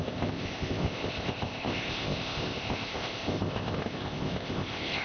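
Passenger train running along the track, heard from a coach window: a steady rumble of wheels on rail with wind on the microphone.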